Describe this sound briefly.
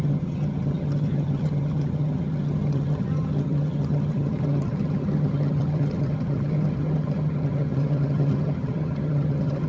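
Steady cabin noise of a Boeing 777-300ER in flight: the rush of air past the fuselage with the low drone of its GE90 engines.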